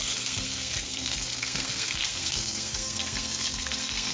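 Breaded chicken breasts shallow-frying in olive oil and butter in a nonstick skillet: a steady sizzle full of fine crackles.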